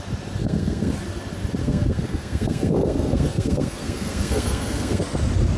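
Class 175 diesel multiple unit pulling away under power: the rumble of its underfloor diesel engines, ragged and uneven, surging about two and a half seconds in and again near the end as the train draws close.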